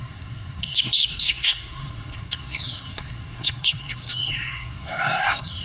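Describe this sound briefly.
Young macaques squealing.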